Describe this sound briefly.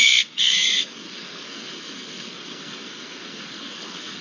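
Iberian azure-winged magpies calling.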